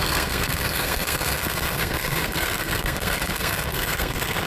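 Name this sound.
welder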